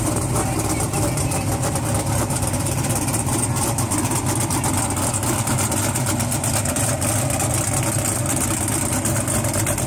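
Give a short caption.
Dirt modified race car's V8 engine idling loudly and steadily.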